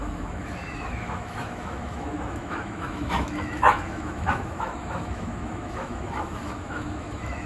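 A Labrador retriever and a Chippiparai sighthound play-fighting, giving a cluster of short sharp barks and yips, the loudest about three and a half seconds in, with a few fainter ones after.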